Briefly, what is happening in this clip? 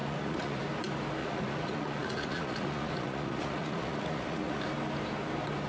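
Hand screwdriver driving the head screws into a small 12-volt compressor's finned cylinder head: scattered light clicks and ticks.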